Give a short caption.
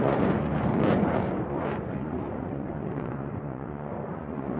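Lockheed Martin F-22 Raptor's twin Pratt & Whitney F119 turbofans heard from the ground as the fighter manoeuvres overhead: a loud, rushing jet noise full of crackle.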